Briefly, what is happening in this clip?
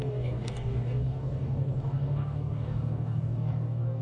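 The rumbly drone of the Cummins ISL straight-six diesel in a 2008 New Flyer D35LF bus, heard inside the cabin while the bus pulls along under power.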